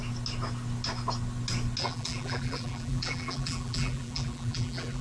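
Stylus tip tapping and scratching on a tablet as it writes by hand, making irregular light clicks a few times a second, over a steady low electrical hum.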